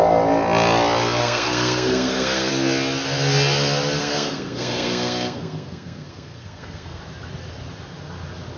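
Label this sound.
motor vehicle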